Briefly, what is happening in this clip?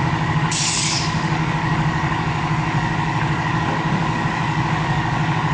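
Steady machine hum with three short, loud hisses of compressed air.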